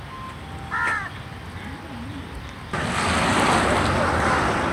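Heavy rain hissing, fairly quiet at first, with one short bird call about a second in; about three seconds in the rain noise suddenly becomes much louder and stays that way.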